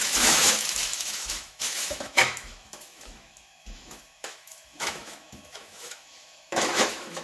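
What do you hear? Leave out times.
Clear plastic wrapping crinkling and rustling in bursts as it is pulled off an RC truck's plastic body shell. Scattered light clicks and knocks come from the body and chassis being handled.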